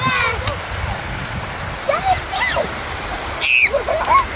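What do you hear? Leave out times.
Seaside shore ambience: small waves washing in over shallow water and wet sand, with scattered distant voices and calls.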